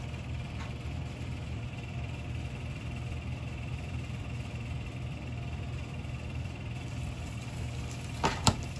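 Steady low hum, with two sharp clicks close together about eight and a half seconds in as rigid plastic card top-loaders knock together in gloved hands.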